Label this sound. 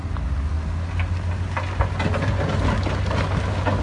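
heavy machinery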